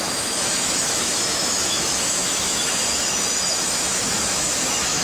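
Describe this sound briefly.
Loud, unchanging roar of foundry machinery with a strong high hiss and faint steady whine-like tones over it.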